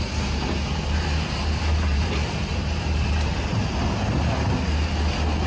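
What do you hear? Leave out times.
Steady low hum of an idling engine.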